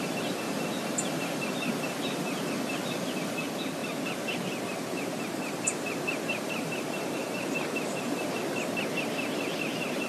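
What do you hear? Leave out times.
Steady rush of flowing river water in the open.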